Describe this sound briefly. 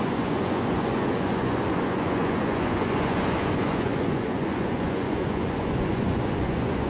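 Pacific Ocean surf: waves breaking and washing up a sandy beach, a steady rush of noise whose tone shifts slightly a few times.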